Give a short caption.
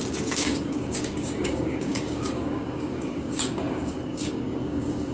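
Light clicks and rustles of photocards and plastic wrapping being handled, a few sharper ticks among them, over a steady low room hum.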